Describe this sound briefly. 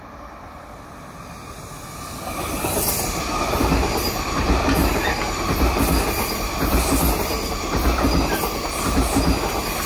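SBB RABDe 502 FV-Dosto double-deck electric train running through the station.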